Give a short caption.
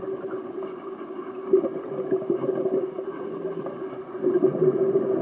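Underwater sound on a scuba dive: a steady droning hum carried through the water.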